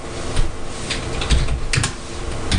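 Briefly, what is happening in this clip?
Typing on a computer keyboard: quick runs of keystrokes with short pauses between them, over a faint steady hum.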